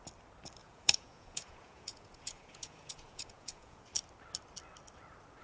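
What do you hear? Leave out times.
Thin stick being split lengthwise with a BeaverCraft Glacier bushcraft knife: a string of sharp cracks and clicks as the wood gives way.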